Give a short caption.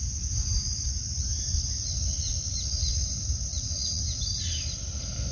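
Steady high-pitched chorus of insects.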